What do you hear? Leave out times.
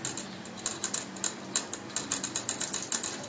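Gerbil drinking at the metal spout of a cage water bottle: rapid runs of sharp ticks from tongue and teeth working the drinking tube, broken by short pauses.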